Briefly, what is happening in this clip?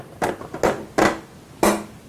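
Icing sugar pouring from a glass bowl into a stand mixer's steel bowl.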